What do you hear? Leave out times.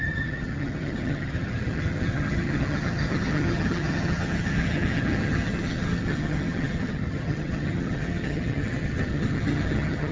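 Cars of a long mixed freight train (tank cars, covered hoppers, centerbeam flatcars) rolling past: a steady, heavy rumble of steel wheels on rail.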